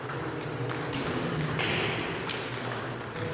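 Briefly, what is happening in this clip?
Table tennis balls clicking off paddles and table in a rally, a series of sharp, irregular ticks in a large hall, with voices underneath.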